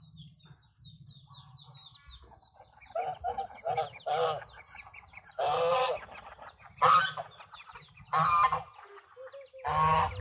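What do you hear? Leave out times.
Domestic fowl calling.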